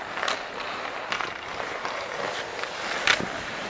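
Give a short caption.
Ice hockey goalie's skate blades scraping and carving the ice as he pushes side to side across the crease. Several sharp knocks come through the scraping.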